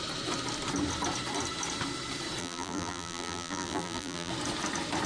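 Footsteps crunching and rustling through dry leaves and brushwood, about one step a second, with twigs crackling in between.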